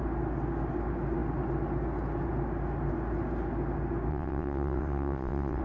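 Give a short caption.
Steady cabin noise inside a Boeing 737-800 in descent: a constant rush of airflow and the hum of its CFM56-7B engines, with a few steady tones running through it.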